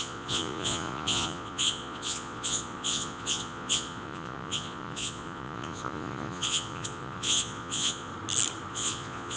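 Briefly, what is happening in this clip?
Kaizen Oarai spinning reel being cranked by hand.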